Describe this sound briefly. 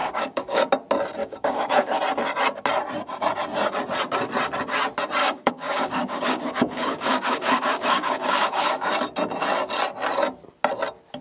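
Long-handled metal scraper rasping around the door opening of a Central Boiler Classic Edge 350 outdoor wood boiler, scraping built-up creosote off where the door seal goes.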